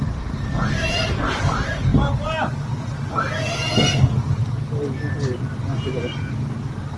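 Indistinct voices talking in short bursts, over a steady low mechanical hum that sets in about two and a half seconds in.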